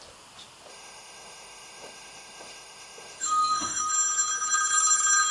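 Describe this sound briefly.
A smartphone ringing with an incoming call.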